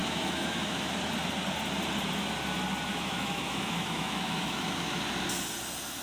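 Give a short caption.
Shaktiman cotton picker running while it harvests cotton: a loud, dense mechanical noise from its engine and picking units.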